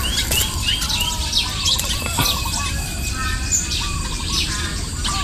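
Birds chirping and twittering, many short overlapping calls, over a steady low background rumble.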